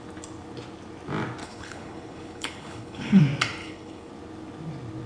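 Mouth sounds of eating: soft chewing with small lip and tongue clicks, and a short, falling 'mmm' of enjoyment about three seconds in, the loudest sound.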